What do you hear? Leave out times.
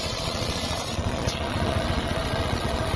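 Engine-driven homemade circular sawmill running steadily, its blade sawing through timber, with the sound changing several times as the cut goes on.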